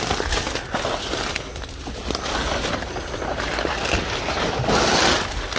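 Footsteps crunching through dry leaf litter while stiff saw palmetto fronds brush and rustle against the legs and hand, with a louder rustle about four and a half seconds in.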